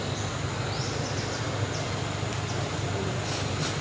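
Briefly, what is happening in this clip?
Outdoor forest ambience: a steady hiss and low hum.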